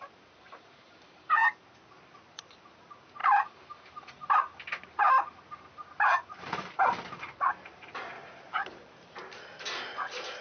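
Chukar partridges calling: a series of short, sharp call notes, one about every second from about one and a half seconds in, coming closer together in the second half.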